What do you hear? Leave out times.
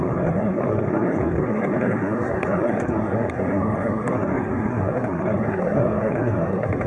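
Cabin noise of an Embraer E190 on the ground after landing: the steady rush of its CF34 turbofan engines and airflow, with a faint whine that slowly drops in pitch and light rattles.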